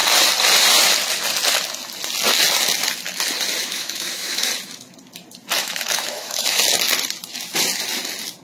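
Clear plastic packaging bags crinkling and rustling in repeated bursts as they are handled and opened, dying away about eight and a half seconds in.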